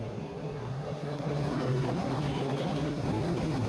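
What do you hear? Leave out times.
Steady rush of wind on the microphone on an open ferry deck, with sea noise and a low steady hum from the ship underneath.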